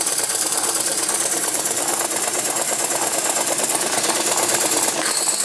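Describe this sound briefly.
Jensen #50 model steam engine running under steam from its riveted boiler: a fast, even chuffing and clatter with a steady hiss of steam.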